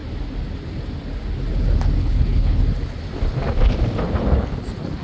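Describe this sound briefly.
Wind buffeting the microphone on a moving tour boat, over a steady low rumble from the boat's engine and the water.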